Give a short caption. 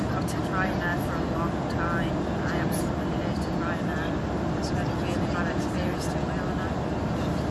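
Steady engine and airflow noise inside the cabin of a Ryanair Boeing 737 in flight, loud and low.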